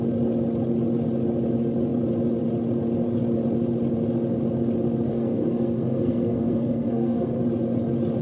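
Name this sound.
hum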